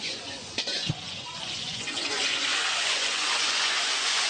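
A few metal clinks and scrapes of a wok being emptied, then, about one and a half seconds in, food hits hot oil in a wok and a steady frying sizzle builds up and stays loud.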